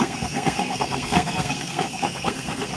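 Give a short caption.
Handheld butane blowtorch burning with a steady hiss.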